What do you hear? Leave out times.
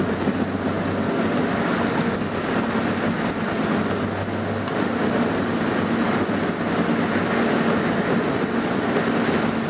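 Car driving on a wet road, heard from inside the cabin: steady engine drone and tyre noise on wet pavement.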